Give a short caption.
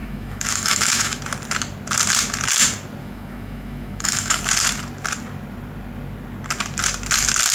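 Stickerless 3x3 speedcube being turned by hand.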